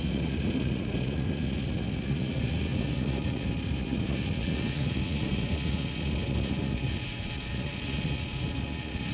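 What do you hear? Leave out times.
Gas-powered JR Ergo RC helicopter's two-stroke engine, fitted with a B.H. Hanson exhaust, running steadily at low speed on the ground, its main rotor turning.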